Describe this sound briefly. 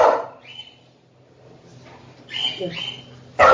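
A puppy barking in short, sharp runs.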